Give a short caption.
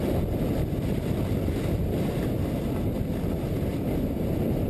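Wind buffeting a GoPro microphone, together with the rumble of a sled's runners on groomed snow, during a fast luge run: a steady low rushing rumble.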